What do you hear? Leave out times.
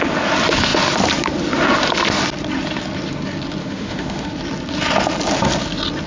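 Wet charcoal slabs being squeezed and crumbled by hand in water, with gritty crackling and sharp snaps of breaking pieces.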